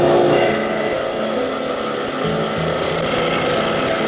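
Scroll saw running steadily as its thin reciprocating blade cuts a curve in a thin sheet.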